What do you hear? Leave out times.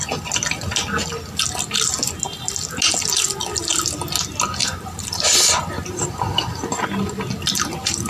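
Fingers mixing rice into runny dal on a steel plate: wet squelching and many small irregular sticky clicks, close to the microphone.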